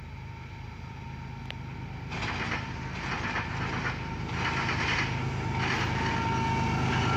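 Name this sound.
freight train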